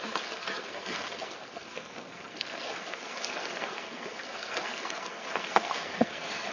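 Sea water lapping and trickling against the hull of a sea kayak drifting on the sea. There are two short knocks about five and a half seconds in.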